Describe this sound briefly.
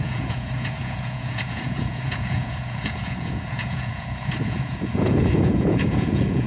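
Marshall 702 tractor's diesel engine running steadily as it pulls a small square baler through the hay, with faint repeated clatter from the baler working.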